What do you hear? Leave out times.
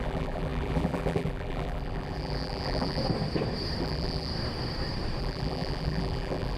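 Jan Shatabdi Express passenger train running at speed: a loud, steady rumble of the coach on the track with a couple of sharp clacks.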